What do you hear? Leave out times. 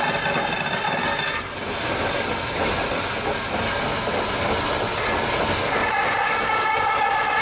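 Vertical band saw running and cutting through a block of maple while roughing out a handle: the rasp of the blade in the wood over a steady whine.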